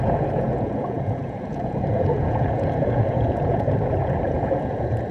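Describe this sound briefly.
Continuous muffled underwater rumble and bubbling, dull and bass-heavy as heard through a GoPro's waterproof housing, from air streaming out of sea-walking helmets and a diver's regulator.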